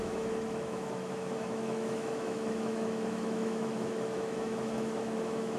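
Chairlift drive machinery running with a steady hum and a constant whine.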